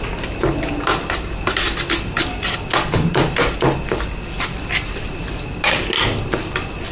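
Metal fork beating raw eggs with chopped vegetables in a stainless-steel bowl: irregular clinks and scrapes of the fork against the bowl, a few a second, with a louder clink near the end.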